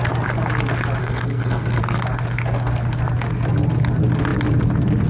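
Rain dripping and pattering in irregular sharp ticks over a steady low hum, with a brief low thump near the end.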